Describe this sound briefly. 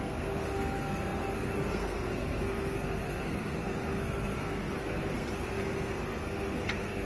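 Steady drone of workshop machinery running, with a constant mid-pitched hum through it and a few faint clicks.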